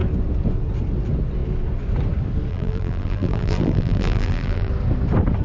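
Wind buffeting the microphone of a bicycle-mounted action camera while riding, a steady low rumble, with a few sharp clicks about three and a half seconds in and near the end.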